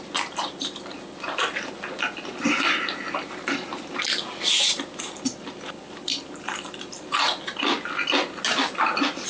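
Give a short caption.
Close-miked mukbang eating sounds: crunchy bites and wet chewing of a whole block of air-fried Spam, crisp on the outside, with rice eaten in between.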